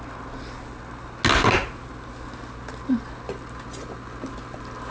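Two quick clattering knocks of kitchenware against a metal pot about one and a half seconds in, followed by a softer single knock about three seconds in.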